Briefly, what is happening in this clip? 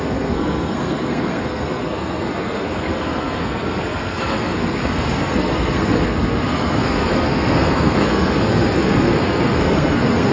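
Ocean surf breaking and washing up a sandy beach.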